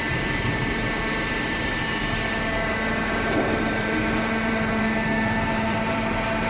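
Hydraulic waste paper baler's motor and hydraulic pump running, a steady hum with a constant low tone and several high whining tones.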